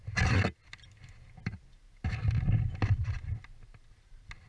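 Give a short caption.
Rope-access hardware being handled: metal carabiners and a descender clinking and jangling, and rope scraping through them.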